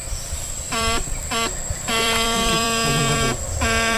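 Electrofishing stunner buzzing with a steady electric hum, switched on and off in four spells: two short ones about a second in, a longer one of over a second, and another near the end. A quick rising sweep comes right at the end.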